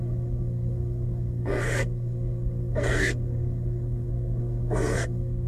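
Barn owl giving three short, harsh, rasping hiss-like calls, about a second and a half apart, over a steady low electrical hum.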